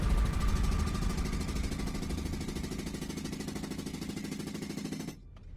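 A machine running with a rapid, even pulse, growing quieter and cutting off abruptly about five seconds in, followed by a few faint clicks.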